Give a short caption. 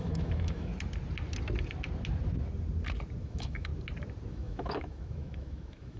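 Metal clicks and clinks of a socket wrench working the 10 mm bolt that holds down an ignition coil. The clicks come in an irregular cluster early on.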